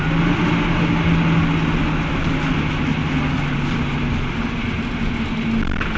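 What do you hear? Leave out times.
Cummins ISBe four-cylinder diesel of an Agrale MT12.0 LE midibus running under way.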